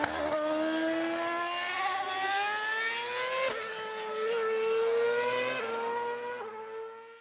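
Lotus Formula One car's 2.4-litre Renault V8 engine running at high revs. Its pitch dips, then climbs steadily as it accelerates, with several quick drops in pitch at upshifts. The sound fades out just before the end.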